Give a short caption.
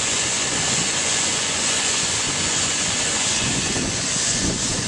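Eurocopter EC135 helicopter running on the ground with its main rotor turning: a steady turbine whine, high-pitched and unbroken, over the engine and rotor noise.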